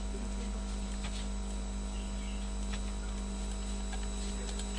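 Steady electrical mains hum with a buzz of higher overtones, with a few faint clicks over it.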